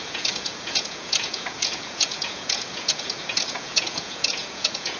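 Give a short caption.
Weight-driven mechanical cuckoo clock (vintage Lötscher Classic Brienz Chalet) ticking steadily.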